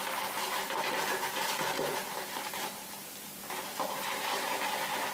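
Shaving brush whipping shaving-soap lather in a bowl: faint, uneven wet swishing and small clicks of the brush working the foam.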